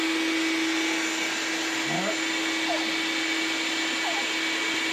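Steady, loud whirring of a motor-driven appliance: an even hiss with a constant low hum and a thin high whine over it.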